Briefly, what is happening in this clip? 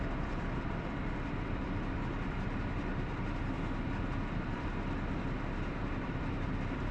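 Steady rumble and hiss of a car heard from inside the cabin, unchanging throughout.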